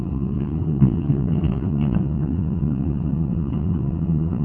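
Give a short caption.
Hitachi hydraulic excavator's diesel engine running steadily under load, with knocks and clatter as soil and clods tip from its bucket into a dump truck's bed.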